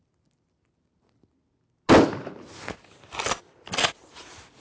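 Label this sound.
rifle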